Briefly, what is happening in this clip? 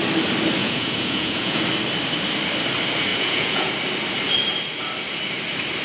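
Steady machinery hum and hiss of a workshop, even throughout with faint steady whining tones.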